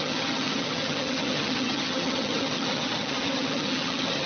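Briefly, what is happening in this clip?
Doosan Puma 480 XLM CNC lathe powered up and idling with its chuck at rest.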